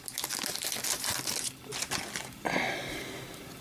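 Plastic wrapper of a freshly opened hockey card pack crinkling and the cards rustling as they are pulled out and handled, a dense run of sharp crackles for the first second and a half, then a softer, steadier rustle.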